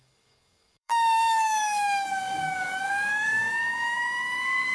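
Fire engine siren wailing. It cuts in suddenly about a second in; its pitch falls, then slowly rises again and levels off.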